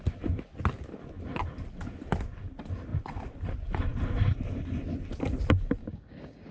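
A horse walking on a trail, its hooves clopping in an uneven beat of a knock every half second to second, over a steady low rumble.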